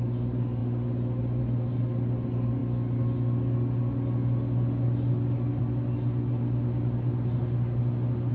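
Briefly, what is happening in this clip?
Brastemp Vantage top-load washer spinning its basket with a load of jeans: a steady hum.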